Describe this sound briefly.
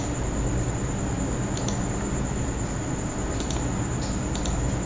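Several faint, sharp computer mouse clicks over a steady low background hiss and a thin, steady high-pitched whine.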